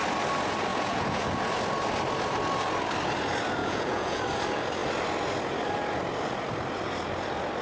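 Steady distant engine drone over a wash of outdoor noise, with a thin high whine that fades out about two and a half seconds in.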